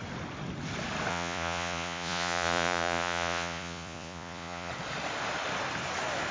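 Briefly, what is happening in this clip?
Sea surf: small waves breaking and washing up a beach.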